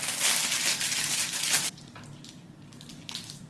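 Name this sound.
paper bag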